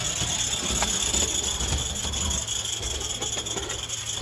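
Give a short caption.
Spirit-fired live-steam model locomotive running round a small circle of lumpy, uneven track: a steady hiss of steam, with the rattle and occasional sharp clicks of its wheels over the rails and joints.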